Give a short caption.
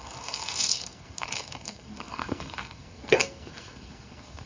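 Hands handling small plastic and silicone objects: a few separate sharp clicks and knocks.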